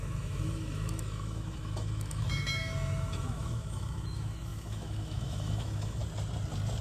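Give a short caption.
Diesel engines of JCB 3DX backhoe loaders and a loaded Ashok Leyland dump truck running, a steady heavy rumble.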